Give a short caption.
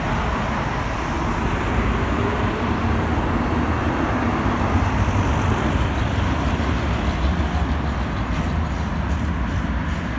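Street traffic.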